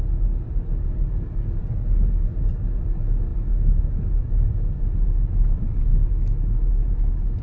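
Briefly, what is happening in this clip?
Steady low rumble of a vehicle driving along an unpaved dirt road, heard from on board: engine and tyre noise.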